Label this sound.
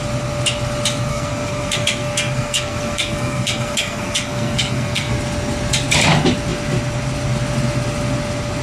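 winch ratchet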